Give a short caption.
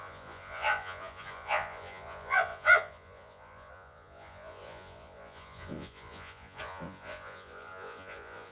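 Dogs barking and yipping while playing.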